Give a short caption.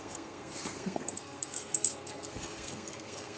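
A German Shepherd and an Akita puppy play-wrestling: soft dog sounds.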